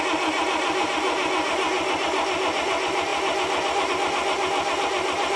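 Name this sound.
skid steer engine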